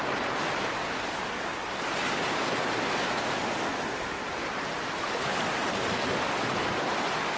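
Small waves washing onto a sandy shore, a steady hiss of surf that swells and fades every few seconds.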